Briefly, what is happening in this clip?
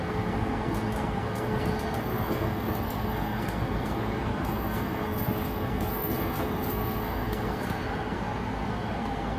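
E233 series electric train running between stations, heard from inside the motor car: a steady rumble of wheels on rail under the whine of the VVVF inverter and traction motors, whose tones shift in pitch now and then.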